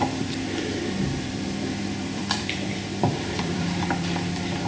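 Glue stick being rubbed over brown paper on a notebook cover: a quiet rubbing with a few light ticks.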